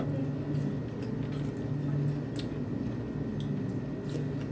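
Spoons clicking and scraping in dessert cups, a short tick every second or so, over a steady low hum of room noise.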